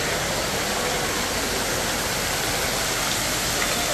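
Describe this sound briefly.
Steady rush of splashing fountain water mixed with an indistinct murmur of voices.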